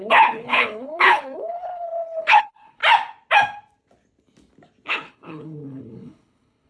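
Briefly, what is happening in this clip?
Siberian huskies vocalising: short sharp barks and yips again and again.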